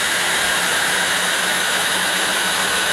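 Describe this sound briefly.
Electric drill running steadily as its bit cuts down through a model rocket engine mount's centering ring, alongside the metal engine hook. Its motor gives a steady whine under the cutting noise.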